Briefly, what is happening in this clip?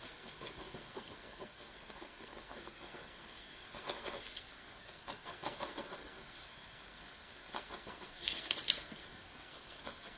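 Felt-tip ink pen scratching across paper in short strokes and hatching, in scattered bursts.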